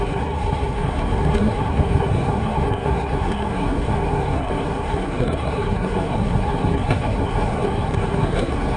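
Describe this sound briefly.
Steady rushing wind and road rumble on a road bicycle riding at race speed, picked up by a handlebar-mounted camera, with a few light clicks.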